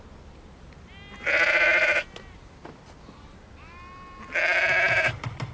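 A ewe in labour bleating twice, about three seconds apart: each a loud, wavering call lasting under a second.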